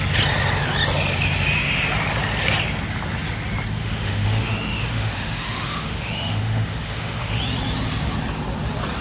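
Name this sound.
RC car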